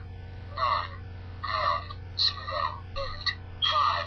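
iPhone talking keypad: each tapped key plays a short recorded voice clip calling out its digit, about seven short, tinny calls in quick succession through the phone's small speaker.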